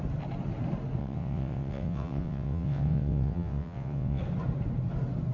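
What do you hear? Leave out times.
Skateboard wheels rolling on smooth concrete, a steady low rumble with a few light clicks.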